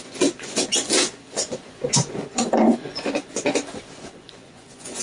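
Knife blade cutting packing tape on a cardboard shipping box: a string of short, irregular scratches and ticks, the loudest about halfway through.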